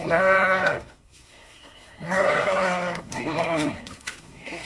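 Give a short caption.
Sheep and goats bleating in a series of long, wavering calls, about five in all.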